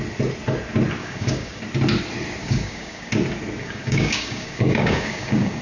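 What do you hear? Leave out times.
Irregular light clicks and taps of pliers working the stripped copper ends of cable conductors.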